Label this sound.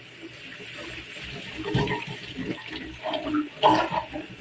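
running water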